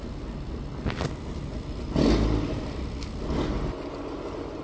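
Low, steady rumble of a boat engine running, with a sharp knock about a second in and a louder thump about two seconds in.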